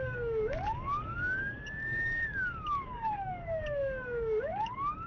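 Police car siren wailing: the tone climbs quickly to a high pitch, holds briefly, then falls slowly to a low pitch before climbing again, about once every four seconds. A low rumble runs underneath.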